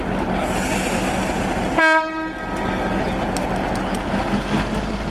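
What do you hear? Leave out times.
GR12 diesel locomotive (EMD 567 two-stroke V12) running steadily at standstill.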